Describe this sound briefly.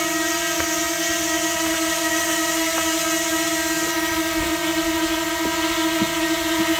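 DJI Mini 2 quadcopter drone's propellers whining steadily in flight.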